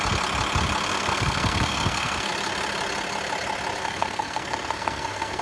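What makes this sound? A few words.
diesel truck engine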